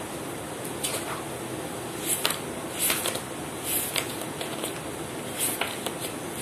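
Pages of a book being leafed through: short, dry paper rustles at irregular intervals, about one a second, over a steady low hiss.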